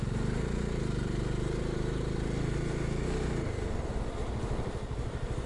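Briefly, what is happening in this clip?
Bajaj Dominar 400's single-cylinder engine running under way.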